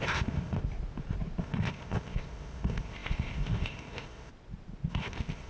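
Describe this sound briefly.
Handling noise from a camera carried low through grass: irregular scrapes, knocks and rustles against the microphone over a low rumble.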